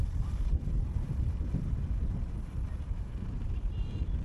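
Loud, uneven low rumble of wind buffeting the microphone, with a vehicle running beneath it.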